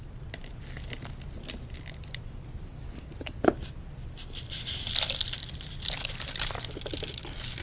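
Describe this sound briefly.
Vacuum dust bin being emptied onto carpet: a quick string of sharp clicks.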